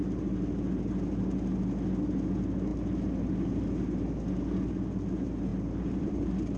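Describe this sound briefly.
Mahindra compact tractor's diesel engine running steadily under load while the rear brush hog rotary cutter mows tall grass: a constant drone that holds the same pitch throughout.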